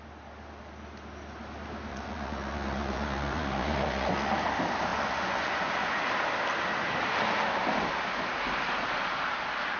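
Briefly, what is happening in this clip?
Highway traffic passing over a steel bridge.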